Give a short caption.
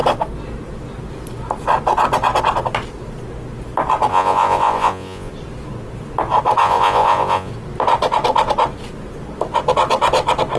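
The edge of a fidget spinner scraping the latex coating off a paper lottery scratch-off ticket.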